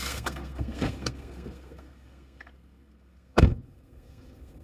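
Inside a minivan's cabin: rustling and small clicks as someone moves about and gets out, a low hum fading away, then a car door shutting with a single heavy thump about three and a half seconds in.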